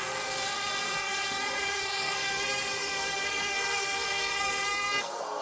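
A loud, steady sustained tone sounding several pitches at once, over a noisy background; it breaks off briefly about five seconds in and then resumes.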